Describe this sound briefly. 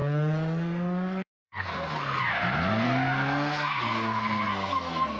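Rally car engines revving hard, the pitch climbing and dropping again and again through gear changes and lifts. The sound is broken by three brief gaps of total silence.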